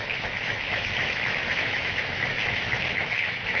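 A large audience applauding steadily, heard on an old vinyl LP recording. The clapping gives way to the speaker's voice near the end.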